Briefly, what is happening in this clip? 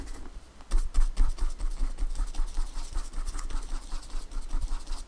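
Small paintbrush scratching and tapping on paper over a cardboard board in quick, repeated strokes and dabs, building up ink wash.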